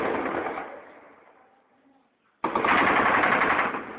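Heavy automatic gunfire. A long burst of rapid shots dies away about two seconds in. After a brief pause, another loud burst starts abruptly and breaks into separate shots near the end.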